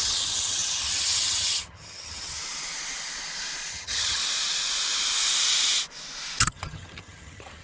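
Common European adder (Vipera berus) hissing defensively when disturbed: three long hisses of about two seconds each, the middle one quieter, each starting and stopping sharply. A few short knocks follow near the end.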